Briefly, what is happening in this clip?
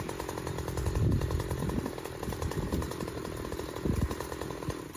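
An engine running steadily with a rapid pulsing note and a couple of dull thumps.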